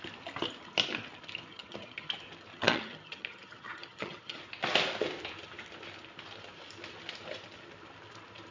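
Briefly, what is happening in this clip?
Milk pouring in a steady stream into a wide pan of cooked grated carrots and rice, with a spatula stirring and knocking against the pan.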